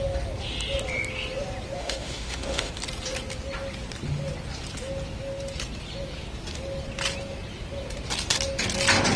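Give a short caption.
Cats clawing and climbing on a wire-mesh cage.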